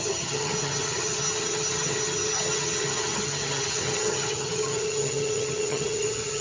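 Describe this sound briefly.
Band saw running steadily while trimming the protruding top of a hard maple hammer handle flush with the head.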